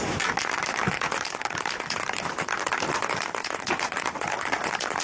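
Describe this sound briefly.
Aerosol spray paint can being shaken.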